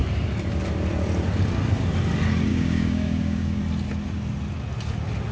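A motor vehicle's engine runs close by as a steady low rumble, its hum growing stronger around the middle. A few faint crunches come from a knife cutting through a crisp fried banana fritter on a plastic board.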